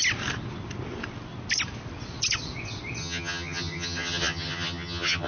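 Young American robin chirping: short, high, sharp chirps every second or so. Near the end, a garden trowel scrapes softly in loose soil.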